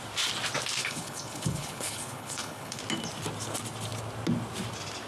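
A wrench clicking and knocking against metal in irregular taps as the air-cleaner mounting bolts and nuts on a small Isuzu diesel engine are loosened, with a faint low steady hum underneath.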